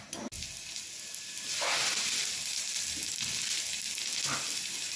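A suji-coated bread slice frying in ghee on a hot tawa, sizzling steadily with small crackles and swelling about two seconds in. Near the start a metal spatula knocks twice against the pan as the slice is turned over.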